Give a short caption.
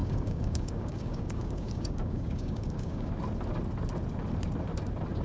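Quick, irregular clicking of typing on a low-profile computer keyboard over a steady hiss of rain.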